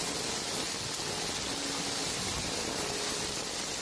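Muddy floodwater rushing and churning down a narrow channel in heavy rain, a loud, steady roar of water.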